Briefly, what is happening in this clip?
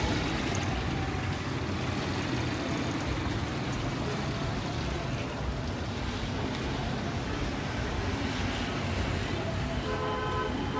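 Street traffic noise.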